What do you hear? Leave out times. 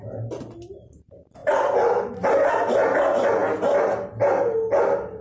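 Dogs barking in a shelter kennel.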